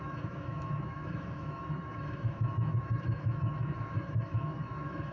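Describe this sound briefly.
KitchenAid Artisan Mini stand mixer running steadily, its beater mixing eggs into creamed butter and sugar: a steady motor whine over a low hum.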